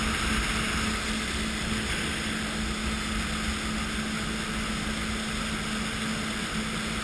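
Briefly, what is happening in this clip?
Jet ski running steadily at speed: a constant engine hum under the rush of water churning in its wake.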